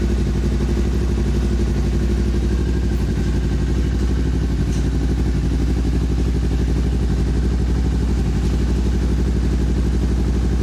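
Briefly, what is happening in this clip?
Honda CBR250RR's parallel-twin engine idling steadily through a Prospeed Viper full-system aftermarket exhaust.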